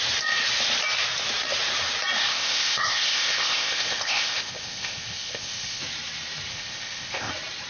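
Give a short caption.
Chicken pieces frying in hot oil in a wok.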